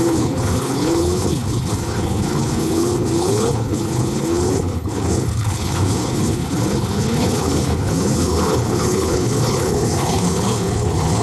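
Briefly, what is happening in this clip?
Several demolition-derby truck engines revving up and down against each other, with scattered sharp bangs of impacts.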